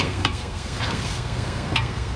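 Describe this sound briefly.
Rice stir-frying in a wok over a gas burner: a steady sizzle with frequent clacks and scrapes of a metal ladle against the wok, over the low rush of the burner flame.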